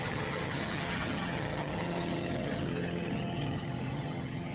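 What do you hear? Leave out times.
Motorbikes and scooters passing one after another.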